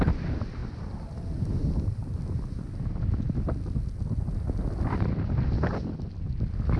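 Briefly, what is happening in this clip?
Wind rushing over an action camera's microphone on a fast downhill run on snow, with repeated swells as the edges carve and scrape through the snow in turns.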